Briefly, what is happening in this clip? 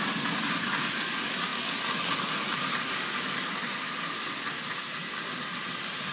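Vintage 1960s VB HO-scale electric model locomotives running on three-rail track: small motors whirring and heavy zamac freight wagons rolling on the rails, in a steady hiss.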